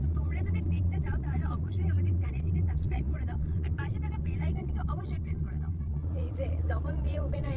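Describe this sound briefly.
Talking over the steady low rumble of road and engine noise inside a moving car's cabin.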